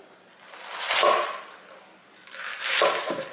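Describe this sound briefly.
Kitchen knife chopping vegetables on a wooden cutting board: slow single cuts through bundles of scallions and water dropwort.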